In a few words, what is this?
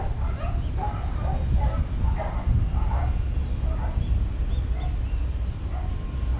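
dog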